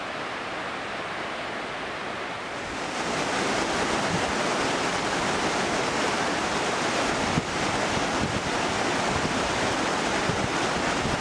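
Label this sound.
waterfall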